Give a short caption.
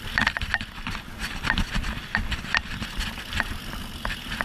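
Mountain bike clattering along a rough dirt trail: irregular sharp clacks and rattles from the bike jolting over bumps, over a steady rumble of tyres and wind.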